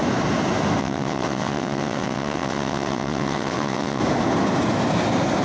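Sea surf washing against a rocky shore, a steady rush of noise with no single breaking wave standing out.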